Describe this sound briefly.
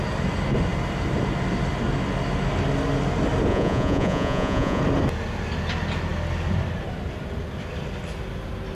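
Side-loading garbage truck's diesel engine running with steady mechanical whine, as its hydraulic arm grips and lifts a wheelie bin; a few sharp knocks.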